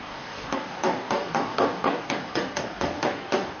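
A stylus pen tapping quickly on an interactive smartboard screen, about fifteen sharp taps at roughly five a second, as it dots marks onto a drawing.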